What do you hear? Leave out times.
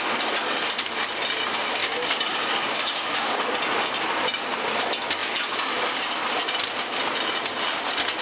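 Skew rolling steel-ball mill running, rolling red-hot steel bar into balls: a steady, dense metallic clattering and clinking.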